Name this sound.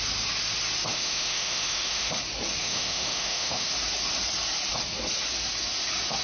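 spray gun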